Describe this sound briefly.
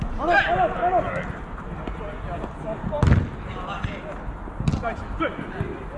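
Footballers shouting to each other across a small-sided pitch, with sharp thuds of the ball being struck.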